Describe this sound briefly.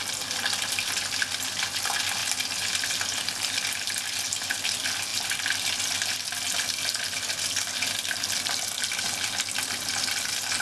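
Bone-in beef short ribs deep-frying in a pot of hot oil: a steady, dense sizzling hiss.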